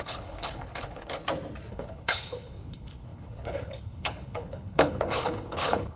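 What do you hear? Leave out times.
3/8-inch hand ratchet with a T40 Torx socket clicking in short runs as the bolts of a plastic body panel are backed out, with louder knocks and rattles of tool and plastic between the runs.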